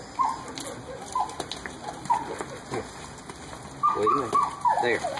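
Border Collie whining and yelping in short, high calls about once a second, then in a quick cluster about three and a half seconds in.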